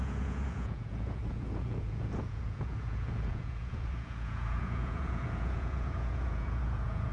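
A fishing boat's engine running steadily under way, a deep hum with the rush of wind and water over it.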